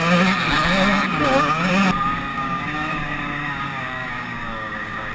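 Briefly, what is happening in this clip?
Onboard sound of a motocross bike's engine revving up and down repeatedly as it is ridden round a dirt track.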